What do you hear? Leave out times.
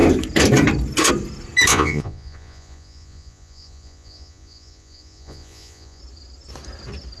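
A few scattered knocks and clicks.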